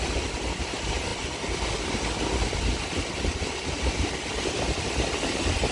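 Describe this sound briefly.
Caltrain gallery cab car running at speed on a diesel-hauled push-pull train, heard from inside the leading cab: a steady low rumble of wheels on rail with running noise and no breaks.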